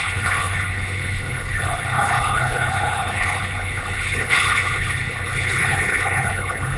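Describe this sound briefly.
Indoor ice rink ambience.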